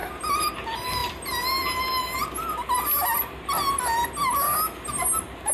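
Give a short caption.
Six-week-old Russell Terrier puppies whining and squealing at play, in many short high-pitched squeaks that bend up and down.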